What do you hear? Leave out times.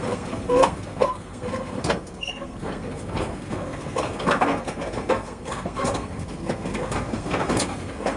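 Rusty narrow-gauge tipper wagons rolling slowly along the track, with irregular clanks and knocks and short squeaks from the running gear.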